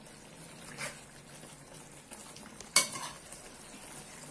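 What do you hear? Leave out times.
A slotted metal spatula stirring chicken korma in a metal pot, scraping and clinking against the pot in uneven strokes.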